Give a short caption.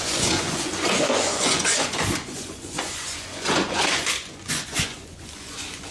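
Large cardboard box flaps being pulled open and the packing inside handled.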